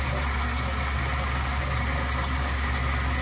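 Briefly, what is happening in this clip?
Water rushing steadily through a Flushmate pressure-assist cartridge that has not yet sealed, a constant hiss over a low hum, while the cartridge is being calibrated half a turn at a time.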